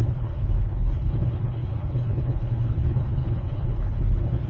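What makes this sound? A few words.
background rumble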